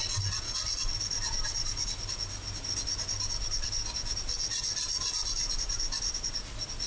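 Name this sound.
pencil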